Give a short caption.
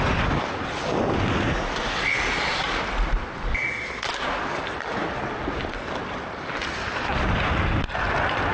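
Hockey skate blades scraping and carving on ice, heard from a camera worn by a skating player.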